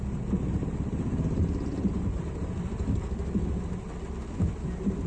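Rain and car traffic on a waterlogged road, heard as a steady low rumble with soft irregular thumps about every half second.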